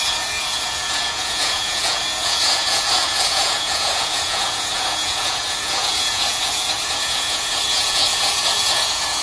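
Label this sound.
electric shaver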